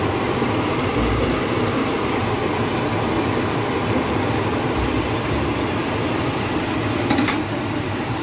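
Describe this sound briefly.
Fish nuggets deep-frying in a saucepan of oil on an induction cooker: a steady sizzle with a hum beneath it, loud enough to be called very noisy.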